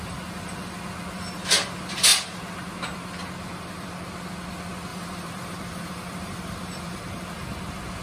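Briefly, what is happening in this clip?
Tilt-tray tow truck's engine running steadily while a sedan is winched down the sloping steel tray.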